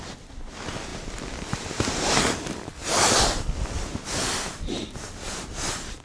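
Rustling and scraping of winter clothing and gloves moving close to the microphone, in a handful of noisy bursts, the loudest about three seconds in, stopping about six seconds in.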